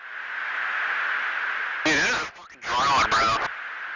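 Steady hiss of a fighter jet's cockpit intercom and radio channel, with a crew member's voice coming through briefly twice in the second half.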